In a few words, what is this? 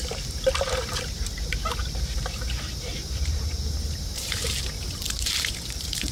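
pouring water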